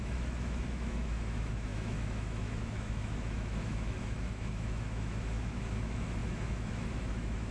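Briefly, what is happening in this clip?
Helicopter cabin noise in flight: a loud, steady drone of engine and rotor with a hiss of rushing air over it.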